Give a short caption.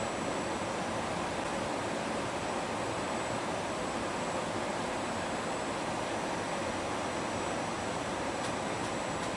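Trenitalia E464 electric locomotive with double-deck coaches running steadily as it approaches.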